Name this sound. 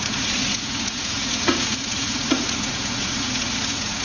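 frying pan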